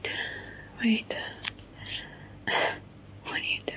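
A woman's soft whispering and breathy sounds close to the microphone, broken by a few short mouth clicks.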